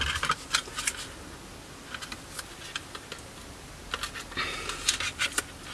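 Plastic model-kit parts and masking tape being handled on a cutting mat. Scattered small clicks and rustles, with a busier patch of rustling and taps a little past the middle.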